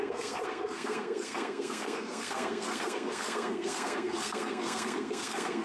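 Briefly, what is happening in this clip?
Red-hot forged steel hammer head being quenched in a drum of salt water with washing-up liquid.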